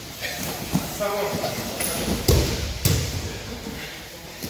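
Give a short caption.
Wrestlers grappling on a padded mat: dull thuds and scuffling of bodies against the mat in a large gym hall.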